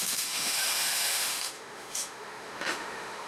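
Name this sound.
hammer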